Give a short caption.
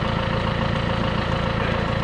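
John Deere tractor's diesel engine running steadily with the PTO engaged, driving a roller pump on a homemade sprayer.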